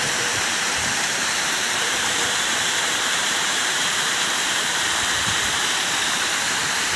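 Mountain waterfall pouring down a rocky cliff face: a steady rush of falling water.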